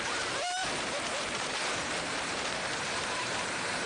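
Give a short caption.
Steady rush of wind over a head-worn camera's microphone while riding the Mr. Freeze launched shuttle roller coaster.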